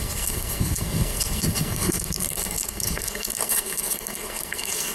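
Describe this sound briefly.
Dwarf honey bees buzzing around their comb, with scattered clicks and rustles of pruning shears and bamboo twigs being handled. A few louder sharp clicks.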